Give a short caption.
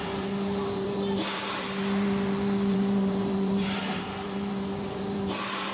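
Automatic paper egg tray production line running.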